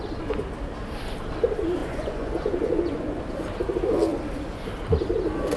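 Domestic flying pigeons cooing, several birds overlapping in repeated low, warbling coos.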